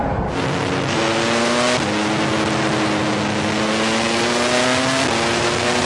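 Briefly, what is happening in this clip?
Formula One car engine running at high revs.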